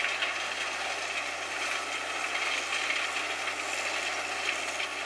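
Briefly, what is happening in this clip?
Self-propelled wood chipper running at working speed, a steady dense mechanical noise with a low engine hum and constant rattling from the crane-fed chipper.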